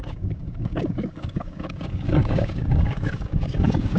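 A golden retriever making several short, low vocal sounds close to the microphone, over low rumbling wind noise.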